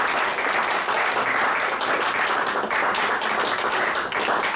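A small audience applauding, a steady patter of many hands clapping together.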